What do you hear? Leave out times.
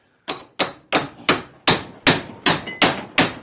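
Hammer blows on a VW Beetle pedal assembly clamped in a vise, driving a rust-seized pedal off its shaft. A few light taps come first.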